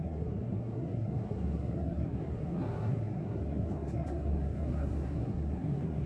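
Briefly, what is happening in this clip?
Steady low engine and road drone inside the cabin of a moving city bus, with a faint steady whine above it.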